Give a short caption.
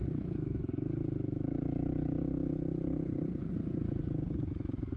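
Kawasaki KLX250's single-cylinder four-stroke engine running under way, its revs rising and falling again and again as the throttle is worked.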